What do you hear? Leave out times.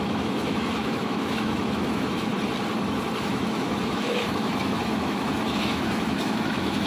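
Portable concrete mixer with a hoist lift running steadily on its engine, the drum turning, with a few faint short clatters now and then.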